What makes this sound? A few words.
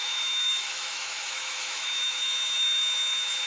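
hair dryer brush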